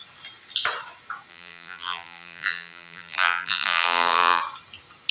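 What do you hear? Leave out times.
Eating at a table: a spoon clinking and scraping in a ceramic bowl of peanut sauce, with chewing and scattered short clicks.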